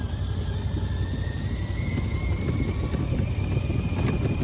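Gator utility vehicle running as it drives over grass: a steady low rumble with a faint high whine that rises a little in pitch over the first couple of seconds, then holds.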